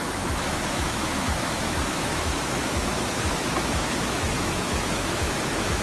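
Water fountain jets spraying and splashing back into the pool: a steady rushing hiss of falling water.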